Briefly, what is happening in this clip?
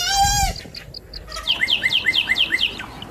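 High-pitched animal calls. A short call.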